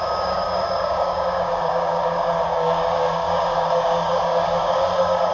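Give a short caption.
Multirotor drone's electric motors and propellers whirring steadily, heard up close from the camera on board.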